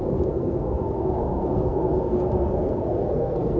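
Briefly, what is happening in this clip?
Snowstorm wind blowing steadily, a low, muffled rushing noise.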